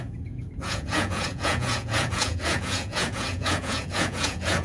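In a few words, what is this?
hand saw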